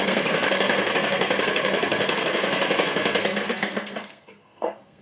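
Sewing machine running fast, stitching a lace border onto saree fabric, then slowing and stopping about four seconds in. A single sharp knock follows shortly after.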